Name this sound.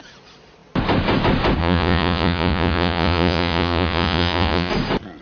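machine gun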